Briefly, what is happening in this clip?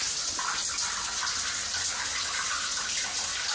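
Overhead rain shower head running, a steady spray of water falling in a tiled shower.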